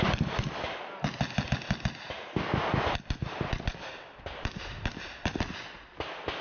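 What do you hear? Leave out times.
Rapid gunfire from a pistol-caliber carbine, in quick pairs and fast strings of shots with short breaks between strings.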